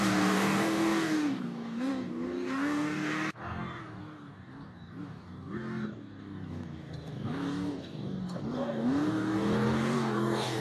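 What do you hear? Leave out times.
Off-road race vehicles passing one after another, engines revving up and falling back repeatedly as they accelerate and shift along the dirt track.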